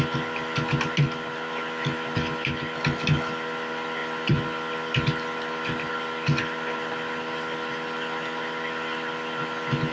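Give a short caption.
Computer keyboard keys clicking irregularly as text is typed, over a steady electrical hum made of several fixed tones.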